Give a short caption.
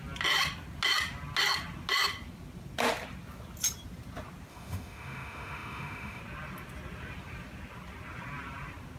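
Flintknapping.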